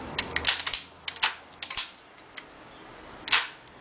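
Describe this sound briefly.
Cutaway engine model with its gearbox turning, giving a faint steady hum broken by sharp, irregular metallic clacks, about fifteen in all.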